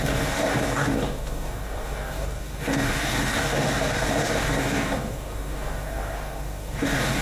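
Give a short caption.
Hookah water bubbling and gurgling as smoke is drawn through the hose: three long pulls with short pauses between, made while trying to get the bowl lit.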